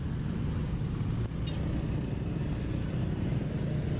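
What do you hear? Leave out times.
Slow, congested road traffic: motorcycle and car engines running together in a steady low rumble.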